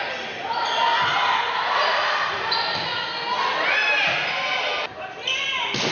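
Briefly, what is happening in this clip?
Indoor volleyball rally on a hardwood gym court: the ball being struck again and again while players and spectators call out, echoing around the large hall.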